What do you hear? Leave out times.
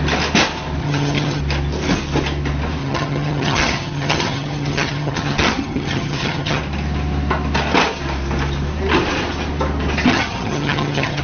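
CAT 304E CR mini excavator's diesel engine running steadily.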